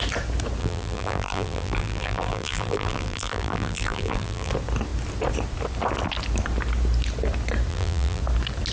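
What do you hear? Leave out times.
A person chewing soft, sticky injeolmi rice cake with a cream cheese filling: irregular sharp mouth clicks and smacks.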